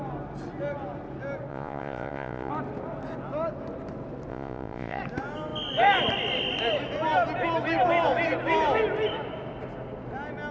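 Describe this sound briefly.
Players' voices calling and chatting across an open field, with two short, steady, high referee's whistle blasts.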